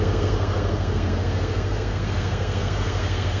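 Boat engine running steadily under way while trolling lures: a constant low hum under the rush of the churning wake, with wind on the microphone.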